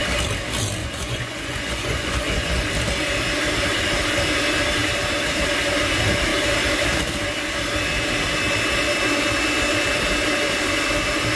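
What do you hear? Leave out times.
Electric mixer running steadily, whisking whipping cream in a bowl.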